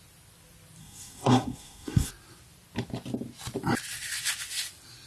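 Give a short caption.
Hand tools and small metal parts being picked up and set down on a workbench: scattered taps and clicks.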